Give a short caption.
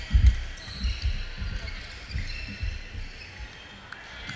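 Badminton hall sound: irregular thuds of players' feet on the wooden court floor and sharp racket strikes on shuttlecocks from the courts in play, with voices in the large gym.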